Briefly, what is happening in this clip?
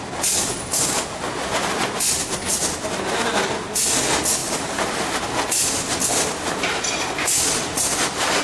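Zip-lock plastic bag making machine running in a steady cycle.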